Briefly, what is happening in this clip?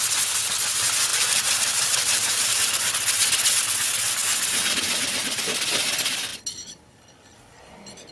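A rusty steel rod being sanded by hand, with fast, steady back-and-forth rubbing strokes that scrape the rust off.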